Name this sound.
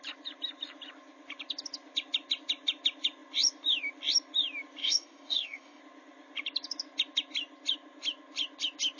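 shrike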